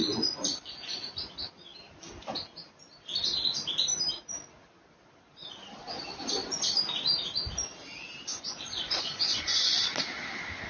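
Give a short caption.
Small bird chirping and twittering in short repeated phrases.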